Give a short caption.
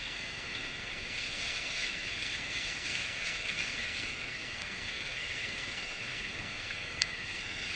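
Honda CRF250L's single-cylinder four-stroke engine running, heard muffled under a steady hiss of wind and trail noise.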